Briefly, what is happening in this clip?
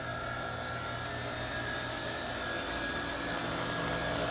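Mokon Iceman 2-ton heater/chiller running, its refrigeration compressor and water circulating pump giving a steady hum with several constant tones.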